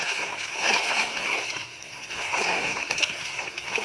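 Pond water splashing and sloshing as a cast net is hauled in through the shallows, in irregular swells.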